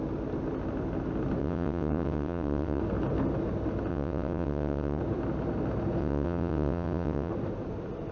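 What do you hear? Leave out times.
Semi truck's diesel engine running under way, with road noise, heard from inside the cab as a steady rumble.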